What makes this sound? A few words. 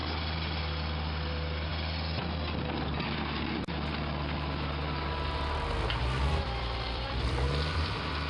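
skid steer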